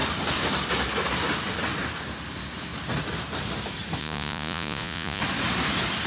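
Freight train cars rolling past close by: a loud, steady rumble of steel wheels on the rails, with clicking and clatter as each car's wheel trucks go by.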